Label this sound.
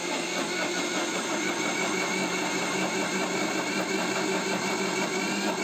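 mixer grinder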